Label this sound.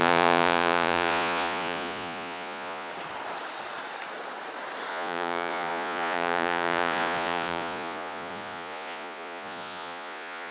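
ocean waves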